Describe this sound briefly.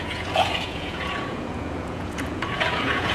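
Steel spoon stirring hot sugar syrup in a steel kadhai, a wet swishing and scraping against the pan.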